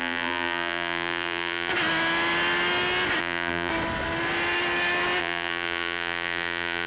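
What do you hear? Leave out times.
Sport motorcycle's engine at high revs on a race track, heard close up from the tail with wind rush.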